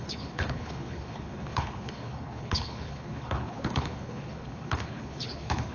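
A basketball hitting the hoop just after a shot, then bouncing on an asphalt court a dozen or so times at uneven spacing as it is picked up and dribbled.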